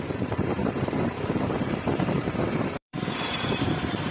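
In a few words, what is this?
vehicle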